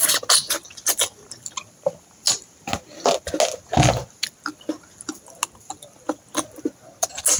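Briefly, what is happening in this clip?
Close-up sounds of a person eating fish and farofa by hand.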